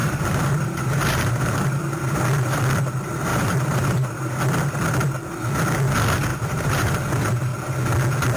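Train rolling past right beside the microphone on the rail: a loud, steady rumble of steel wheels on the track, with repeated clacks as wheel sets go by. It cuts off suddenly near the end.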